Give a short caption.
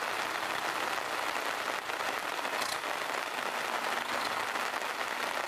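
Farm tractor's diesel engine running steadily while it works its hydraulic log grab, with a few short knocks now and then.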